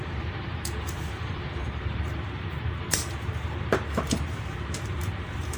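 Scattered small clicks and knocks of hands handling wiring, connectors and metal parts inside an opened inverter welding machine, the sharpest about three seconds in, over a steady low background noise.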